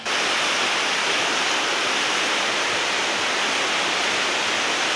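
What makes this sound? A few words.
floodwater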